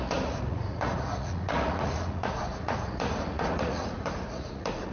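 Marker pen writing on a board: quick rubbing strokes with a dozen or so sharp ticks as the tip lands and lifts.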